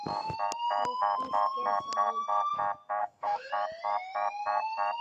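Fanmade EAS alarm tone: a siren that glides slowly upward in pitch, starting over about every four seconds, layered over a rapid pulsing beep.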